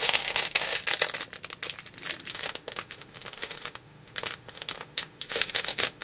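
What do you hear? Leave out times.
Small clear plastic bag crinkling as it is handled and opened.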